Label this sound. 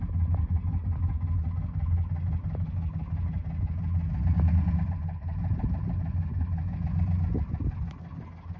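car engine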